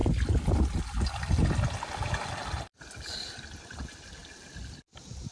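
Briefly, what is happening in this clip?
Liquid poured from a plastic can through a cloth into a plastic bucket, splashing and trickling.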